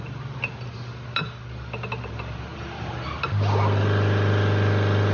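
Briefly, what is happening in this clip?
Steel parts clinking and tapping as a gear is fitted and worked into a wheel loader's planetary hub with hand tools.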